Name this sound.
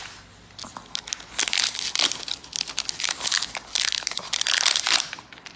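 plastic wrapper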